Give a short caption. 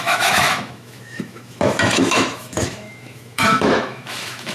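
Kitchen utensils and pans being handled.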